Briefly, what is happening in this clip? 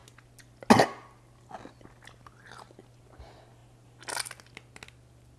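A man chewing a crunchy pickle coated in chocolate spread, with soft crunching and mouth sounds.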